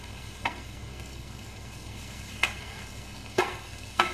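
Steel slotted spoon clinking against the plate and the steel kadhai as boiled cluster beans are scooped into hot oil: four sharp clinks, the last two louder and briefly ringing, over a steady low frying hiss.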